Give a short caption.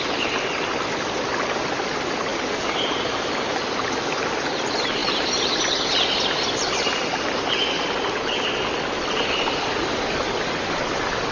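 Steady hiss of falling rain, with birds calling over it in short repeated notes and trills.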